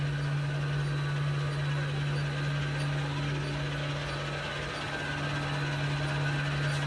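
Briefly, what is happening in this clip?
Facial tissue and kitchen towel paper cutting and converting machine running: a loud, steady mechanical din with a constant low hum.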